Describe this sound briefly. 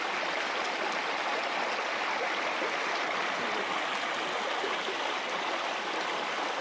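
Shallow forest stream running in a sheet over a flat rock slab and spilling down a small ledge: a steady, even rush of water.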